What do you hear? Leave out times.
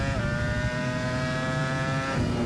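Ducati Panigale V4's V4 engine accelerating hard on track, pitch climbing and stepping down at each upshift as it pulls through several gears.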